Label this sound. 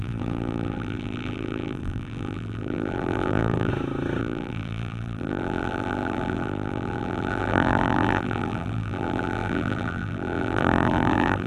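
ATV engine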